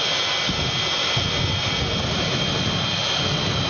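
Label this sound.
jet engine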